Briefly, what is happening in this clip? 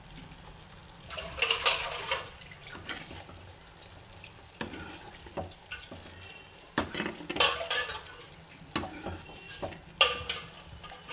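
Steel ladle stirring and clinking against a kadhai of sugar syrup bubbling at the boil, in several spells of clatter with single sharp clinks in between. The syrup is being tested for one-string consistency.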